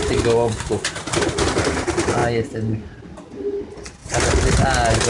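Racing pigeons cooing, a run of repeated low coos that drops away briefly a little after two and a half seconds in, then picks up again near the end.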